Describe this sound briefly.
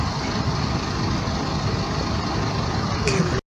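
City bus diesel engine running as the bus pulls away from a stop.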